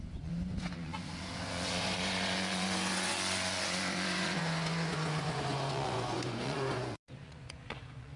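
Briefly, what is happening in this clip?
Two rally cars going by at speed, one after the other, their engines running hard at high revs. In each pass the engine note falls in pitch as the car goes by, and each pass is cut off abruptly.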